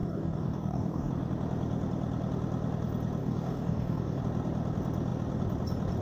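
Allis-Chalmers D17's four-cylinder gasoline engine idling steadily.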